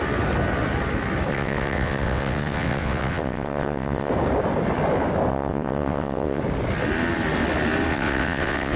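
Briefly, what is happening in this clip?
Quad bike (ATV) engines running and revving as several machines ride over sand, the pitch rising and falling.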